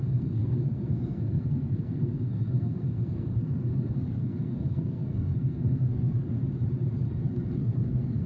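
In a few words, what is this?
jet engine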